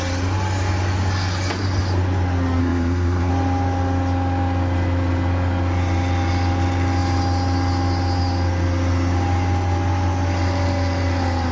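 Hydraulic pump of an RC excavator running with a steady hum and whine, the pitch of its whine stepping up and down a few times as the hydraulics work.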